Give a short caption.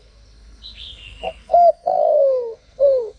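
Spotted dove cooing.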